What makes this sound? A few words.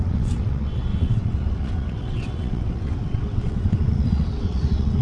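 water splash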